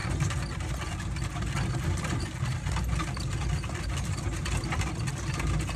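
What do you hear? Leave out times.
Steady rumble and rattle of a mule-drawn cart rolling up a gravel road, with hooves and wheels crunching on the gravel and the trace chains and harness clinking.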